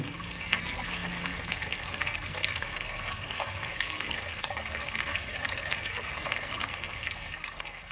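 Shallow stream trickling over leaf litter and sticks, a steady water sound. Three faint, short, high chirps come about two seconds apart.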